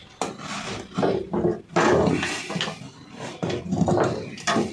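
Metal pot lid being worked loose and lifted from its hardened dough seal: irregular scraping, creaking and knocking, with one sharp knock about two seconds in as the loudest.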